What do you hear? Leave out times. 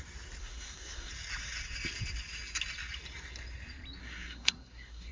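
Outdoor ambience.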